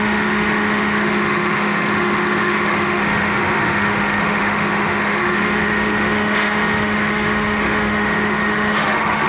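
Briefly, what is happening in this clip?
Diesel-powered rubber-tired gantry crane running steadily, a constant engine hum with a steady whine over it, as it hoists a highway trailer with its grapple arms.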